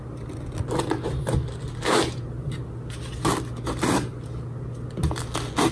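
Short scratchy rustles and scrapes of hands working in the foam lining of a hard gun case, pushing ribbed rubber pegs into the foam, in about half a dozen separate bursts; the loudest comes about two seconds in.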